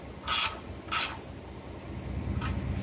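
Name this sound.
ratchet wrench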